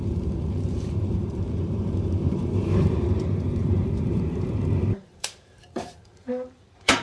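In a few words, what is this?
wood stove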